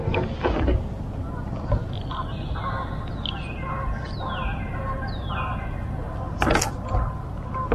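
Birds calling, with several short falling calls in the middle, over low knocks and handling sounds on a kayak hull. One sharp knock near the end is the loudest sound.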